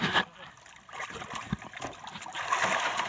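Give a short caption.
Sea water splashing and trickling around a small wooden fishing boat, with a couple of low knocks.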